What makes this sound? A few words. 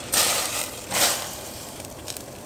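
pressure cooker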